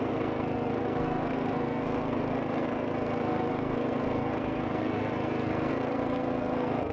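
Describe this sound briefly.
12 hp Bolens lawn tractor engine running steadily, loud and close.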